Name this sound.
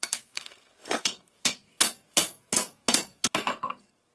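hammer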